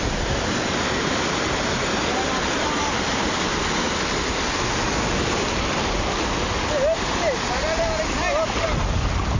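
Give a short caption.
Small waves breaking and washing up a sandy beach, a steady surf, with wind buffeting the microphone in gusts.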